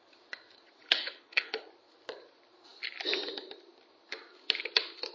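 Plastic toy gun being handled and opened: scattered sharp clicks and creaks of its plastic shell and parts, with a short scraping rustle about three seconds in.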